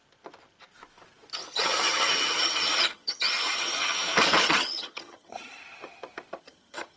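Cordless drill-driver running screws into the wooden box, in two bursts of motor whine: about a second and a half starting one and a half seconds in, then after a brief stop another second's run. The screws are left only snug, not torqued down. Light clicks and taps of handling follow.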